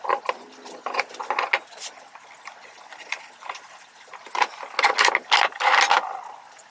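Glued wooden strips and bar clamps being handled on a workbench: light clicks and taps of wood, then a louder clatter of several sharp knocks between about four and six seconds in.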